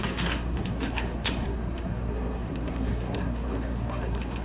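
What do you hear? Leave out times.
A dog eating raw ground meat from a bowl: an irregular run of wet smacking and licking clicks.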